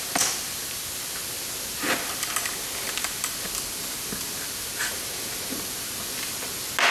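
Brittle, sun-baked dash pad crackling as it is pressed down onto fresh urethane: scattered faint clicks and crackles, then a sharper crack about six and a half seconds in. The vinyl is cracking because it has gone brittle with age.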